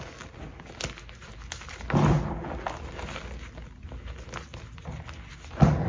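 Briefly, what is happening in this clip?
Hands squeezing and crushing soft gym chalk powder in a bowl: soft crunching and crumbling.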